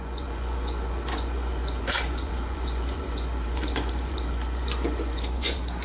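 Light, sharp clicks and taps of chopsticks against a cooking pot as greens are laid into the simmering hotpot, about six in all, the loudest about two seconds in. A steady low hum underlies them and stops shortly before the end.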